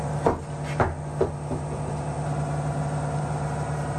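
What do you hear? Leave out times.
Compressed air hissing through a tyre inflator into a knobbly trailer tyre on its steel rim, over the steady hum of a running air compressor.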